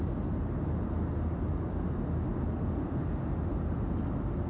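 Steady cabin noise of an Airbus A320 in cruise: a constant low rumble of engines and airflow that does not change.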